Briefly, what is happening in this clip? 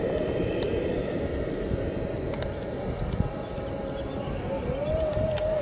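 Distant steady rumble of an Airbus A320-216's CFM56 turbofan jet engines as the airliner climbs away after takeoff.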